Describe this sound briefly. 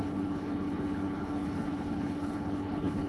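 Cabin sound of a DB Class 641 diesel railcar at speed: its diesel engine is running at steady high revs, a constant drone, over the rumble of the wheels on the rails.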